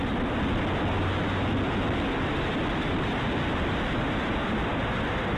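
Ford Focus driving on a wet road, heard through a dashcam inside the car: a loud, steady rush of road and wind noise. The engine's low hum shows through it about half a second in and again near the end.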